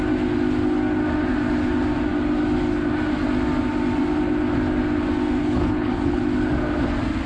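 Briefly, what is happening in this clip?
Boat engine running hard at speed, a steady droning note over wind buffeting and water rushing past as the hull runs through rough chop.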